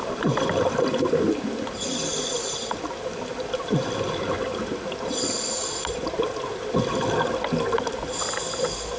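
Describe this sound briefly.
Scuba diver breathing through a regulator underwater.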